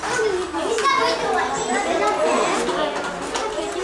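Several children's voices chattering over one another in a classroom.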